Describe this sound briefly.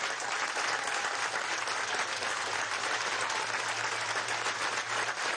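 A large crowd clapping steadily and without a break, a sustained minute of applause given as a tribute to someone who has died.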